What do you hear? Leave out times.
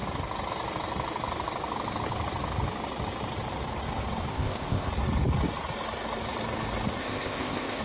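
Scania G410 tractor unit's 13-litre inline-six diesel engine idling steadily, with scattered short knocks and irregular low rumbles over it.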